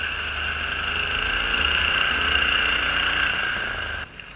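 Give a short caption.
Homemade Craftsman 6x4 garden tractor running under load while pushing snow with a front blade, a steady engine and drivetrain whine.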